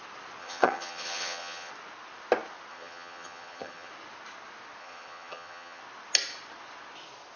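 Small objects being set down on a wooden cabinet shelf: five sharp knocks and taps, spaced unevenly, the first and last the loudest, over a steady faint hiss.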